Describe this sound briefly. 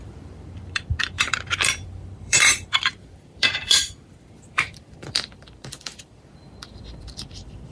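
Small plastic containers and add-in pieces being handled over a slime tray: a quick run of sharp clicks and clatters.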